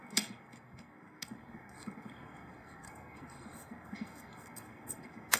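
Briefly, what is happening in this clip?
A dog gnawing and biting a chunk of old wood: irregular clicks and crunches of teeth on wood, with a few sharper snaps.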